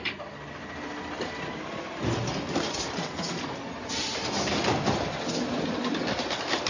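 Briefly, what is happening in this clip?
Automated side-loader garbage truck running while its hydraulic arm lifts and tips carts into the hopper.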